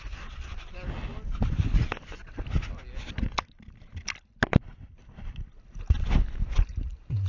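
Choppy surface water sloshing and splashing against a camera housing held at the waterline, with low rumbling surges as waves wash over it and a couple of sharp clicks about halfway through.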